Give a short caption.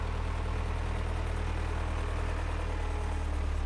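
A tractor's diesel engine running steadily at low revs.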